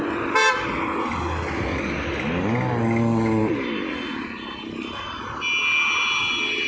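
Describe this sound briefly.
Night road traffic.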